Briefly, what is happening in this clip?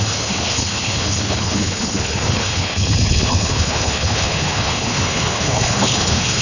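Double-stack intermodal container cars of a freight train rolling past, steel wheels rumbling on the rail, with high-pitched wheel squeal that comes and goes over the steady rumble.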